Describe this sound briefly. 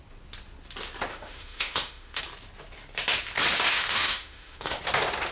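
Hammer blows and stomps on a broken LCD monitor's glass panel lying on a brick floor: sharp impacts with the glass cracking and crunching.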